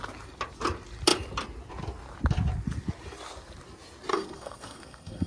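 Scattered clicks and knocks of a car bonnet being unlatched, lifted and propped open, with a few low thuds from handling the bonnet.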